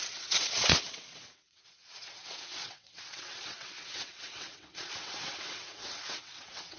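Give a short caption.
Plastic packaging, bubble wrap and a clear plastic bag, crinkling and rustling in the hands as a small plastic model horse is unwrapped, with sharp crackles throughout.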